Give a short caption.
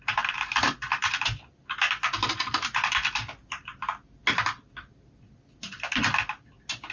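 Fast typing on a compact computer keyboard.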